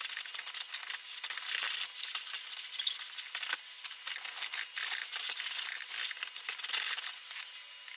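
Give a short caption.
Paintbrush scrubbing oil paint onto a stretched canvas: irregular scratchy strokes, some short and sharp.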